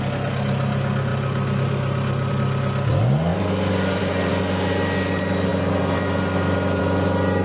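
Rice combine harvester's engine running steadily, then revving up about two and a half seconds in and holding at the higher speed.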